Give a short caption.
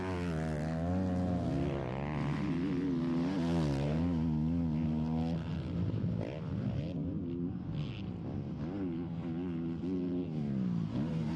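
Motocross bike engines revving up and down as the bikes ride the track, the pitch climbing and dropping again and again.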